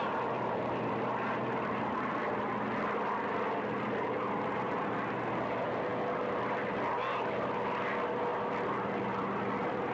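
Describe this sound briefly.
Steady drone of propeller transport aircraft engines during a parachute drop, holding an even pitch.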